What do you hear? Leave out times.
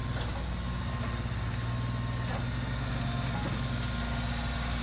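Compact diesel tractor engine running steadily under load as it drags a back blade along a dirt road to grade it.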